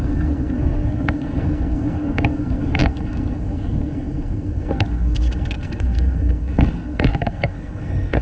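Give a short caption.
Bicycle rolling on asphalt, picked up by a bike-mounted action camera: a steady low rumble of wind and tyre noise, with scattered clicks and rattles from the bike.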